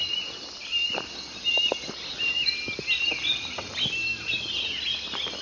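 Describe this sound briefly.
Early-morning chorus of many birds, with dense overlapping high chirps and short trills throughout, and scattered soft clicks.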